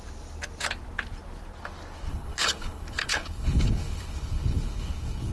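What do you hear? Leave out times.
Scattered metallic clinks and knocks of a wrench and engine parts being handled while a drive belt is fitted to the alternator of a diesel engine.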